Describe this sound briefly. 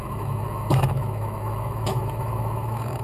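Riding noise of an electric mountain bike picked up by a handlebar-mounted camera: a steady low rumble of tyres rolling and wind, broken by sharp knocks and rattles as the bike hits bumps.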